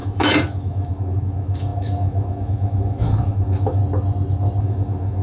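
Gas stove being lit: a sharp click of the knob and igniter about half a second in. A steady low hum follows, with a few faint taps.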